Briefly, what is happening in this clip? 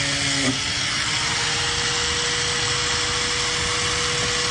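A handheld power tool runs steadily with a whine, cutting a rough hole in a C5 Corvette's composite rear body panel for a Z06-style brake vent.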